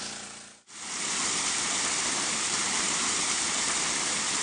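A portable engine-driven water pump running with a steady hum, fading out under a second in. After a brief dip it gives way to a steady, even rushing noise.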